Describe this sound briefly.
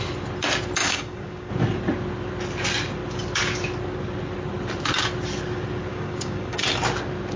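Plastic blaster parts and small metal hand tools clicking and clattering in irregular knocks as they are picked up and set down on a workbench, over the steady hum of a running fan.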